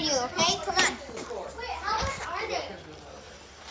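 Children's voices, talking and calling out excitedly, dying down in the last second or so.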